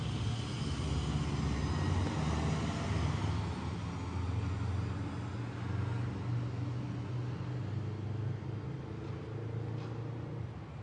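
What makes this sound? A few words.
road traffic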